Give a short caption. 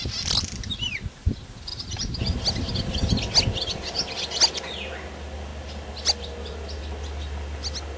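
Barn swallow twittering: scattered short high chirps and a few falling notes.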